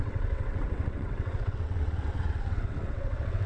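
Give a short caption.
A vehicle engine running steadily with a loud low rumble.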